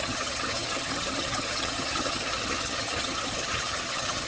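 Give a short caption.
Shallow creek water running and trickling over rocks: a steady rushing without change.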